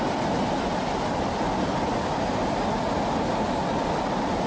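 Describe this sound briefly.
Floodwater rushing in a torrent, a loud, steady rush of noise.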